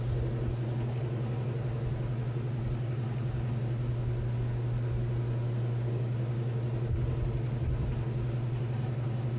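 A steady low hum with a few faint soft bumps about seven and eight seconds in.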